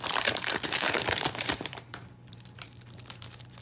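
Foil wrapper of a Magic: The Gathering Jumpstart booster pack crinkling in the hands. It is dense for about two seconds, then dies down to a few light ticks as the cards are handled.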